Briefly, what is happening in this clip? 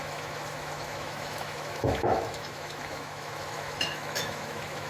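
Cutlets and potato slices sizzling in hot oil in a pot.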